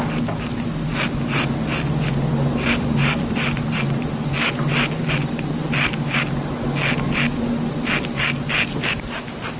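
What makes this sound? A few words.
straight razor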